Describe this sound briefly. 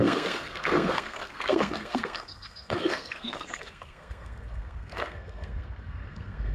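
Water splashing and sloshing in irregular bursts in a shallow creek while a hooked brown trout is fought among logs.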